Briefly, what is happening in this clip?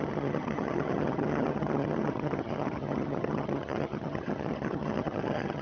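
Suzuki Bandit 1250 motorcycle's inline-four engine running under way through bends, its pitch rising and falling with the throttle, heavily mixed with wind rushing over the microphone.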